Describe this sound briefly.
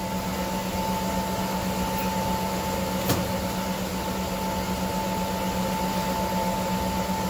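Steady machine hum with a low drone and a higher whine.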